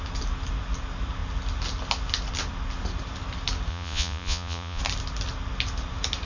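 Gold foil wrapper being torn open and crinkled by hand: a scatter of short, sharp crackles over a steady low hum.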